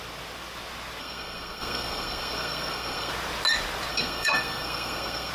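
Dishware clinking as chopped jicama is scraped from a small ceramic ramekin into a glass mixing bowl. Two sharp, ringing clinks and a fainter one come close together about three and a half seconds in, over a steady faint hiss.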